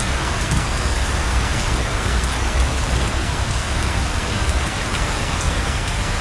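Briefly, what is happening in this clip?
Steady rain falling on a grass lawn, with scattered separate drop ticks and a low rumble underneath.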